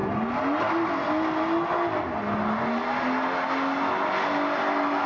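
A car doing a burnout: the engine revs up and is held at high revs while the tyres spin and squeal. The revs dip about two seconds in, then hold steady again.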